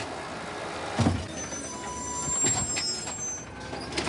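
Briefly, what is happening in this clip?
2016 Peterbilt 320 automated side-loader garbage truck running while its hydraulic arm lifts and tips green-waste carts, with a series of loud bangs as the cart is shaken out and its lid slams open. Birds chirp briefly in the background a few times.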